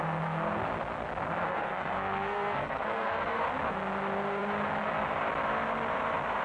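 The Nissan R90CK's 3.5-litre twin-turbo V8 running hard at racing speed, heard from inside the cockpit. The engine note holds high, with brief breaks where its pitch shifts. The wastegates are stuck shut, giving full boost.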